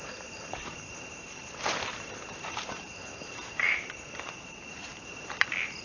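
A steady high-pitched chorus of night insects, like crickets, trilling without a break. A few footsteps crunch on dry leaf litter, scattered about one and a half, three and a half and five and a half seconds in.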